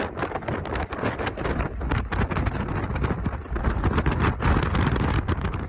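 Wind buffeting the microphone: a steady heavy rumble with irregular gusty crackles.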